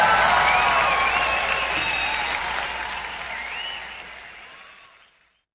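Live concert audience applauding, with a few pitched cries on top, the sound fading away to silence about four and a half seconds in.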